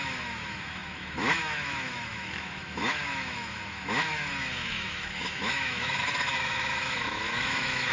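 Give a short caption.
Dirt bike engines revving in short repeated blips.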